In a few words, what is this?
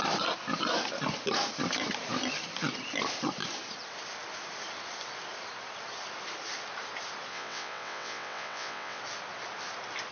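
turkey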